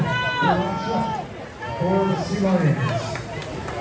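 Spectators yelling encouragement at a swim race: several drawn-out shouts, some falling in pitch at their ends, with a brief lull about one and a half seconds in.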